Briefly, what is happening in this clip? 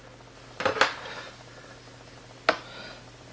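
Handling noise on a workbench: about five sharp clicks and knocks.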